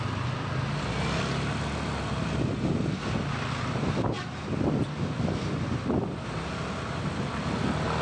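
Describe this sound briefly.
Motor scooter riding in heavy road traffic.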